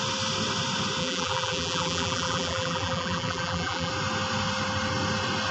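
Bimo rice combine harvester running while it harvests: a steady machine drone with one constant whine.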